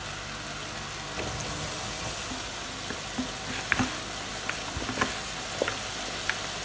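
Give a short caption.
Hot oil at 180 °C in an electric deep fat fryer sizzling as floured onion strands are dropped in.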